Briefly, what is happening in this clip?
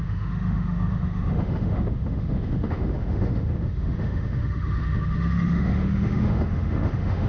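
John Deere 3140 tractor's six-cylinder diesel engine running steadily under way.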